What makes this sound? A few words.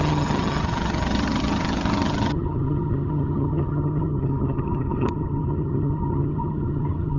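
race car engine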